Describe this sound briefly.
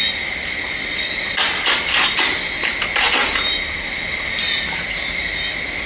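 Cooked crab shell cracking as it is broken apart by hand.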